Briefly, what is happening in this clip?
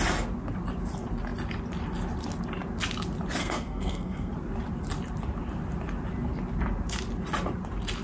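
A person chewing and biting food close to the microphone, with irregular crisp, crunchy clicks. A steady low hum runs underneath.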